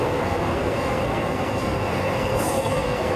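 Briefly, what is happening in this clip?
JR East E233 series electric train running at speed through a tunnel, heard from the leading cab: a steady rail and running roar with a constant tone in the hum, and a few faint clicks.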